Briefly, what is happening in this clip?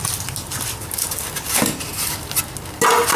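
Loose slabs of EPS foam being lifted off a foam blank and handled: a few sharp knocks and squeaky scrapes of foam on foam.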